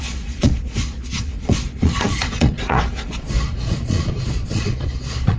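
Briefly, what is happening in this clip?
Light knocks and rubbing on wood, as in kitchen handwork at a wooden board.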